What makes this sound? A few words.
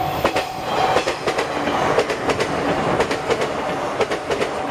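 crossing bell and train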